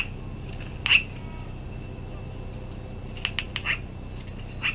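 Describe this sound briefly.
Scattered short, sharp bird calls and clicks from a long-eared owl and a black-billed magpie squaring off at the owl's nest.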